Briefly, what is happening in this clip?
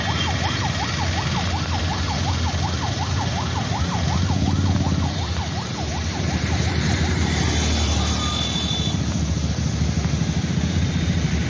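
Road traffic passing close by: a steady low rumble of engines and tyres, with a few short horn toots.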